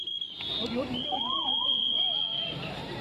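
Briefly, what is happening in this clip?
Police whistle blown in two long, steady, high blasts.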